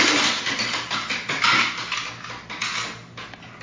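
Hand-made prize wheel spinning, its rim pegs ticking against the pointer after a brief rush of noise at the start; the ticks come fast at first and space out as the wheel slows down.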